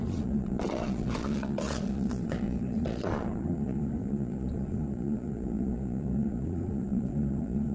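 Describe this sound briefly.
Unboxing handling noises.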